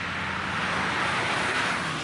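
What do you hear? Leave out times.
A string of cars driving past at speed on a race track, about seven in turn, each engine note growing loud, passing, and dropping in pitch as the car goes by.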